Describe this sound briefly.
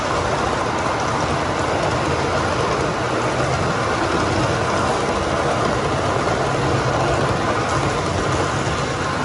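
HO scale model freight train rolling past close by: a steady noise of its metal wheels running on the track.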